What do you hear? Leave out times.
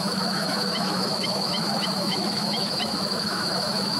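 Steady outdoor insect chorus: a constant high-pitched trill over a low, even hum, with a few faint ticks scattered through.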